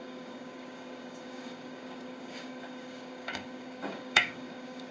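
Steady electrical hum of kitchen equipment, with a few faint clicks and one sharp knock about four seconds in.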